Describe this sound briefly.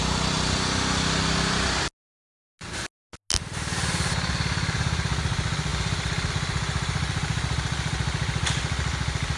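Motorcycle engine running out of sight, growing slowly louder as it approaches.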